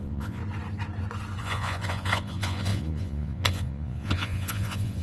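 Cardboard packaging and a paper card being handled: scattered light rustles and clicks, a few sharper ones near the middle and near the end, over a steady low hum.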